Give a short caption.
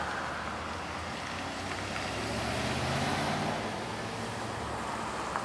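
Dodge Charger police car driven through a cone course, its engine rising in pitch as it accelerates, together with tyre noise on asphalt.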